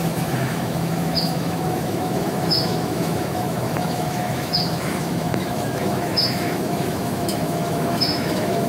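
A small bird's short, high chirp repeated five times, about every one and a half to two seconds, faint, over a faint steady hum.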